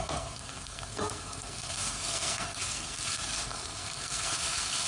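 Ground spice paste sizzling in hot oil in a nonstick wok. There are three sharp knocks of the spatula on the pan in the first second or so, and the sizzle grows louder after about two seconds. The paste has been sautéed until fragrant and is ready for the meat.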